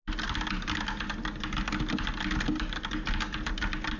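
Fast typing on a computer keyboard: a rapid, uneven run of key clicks that starts abruptly a moment in.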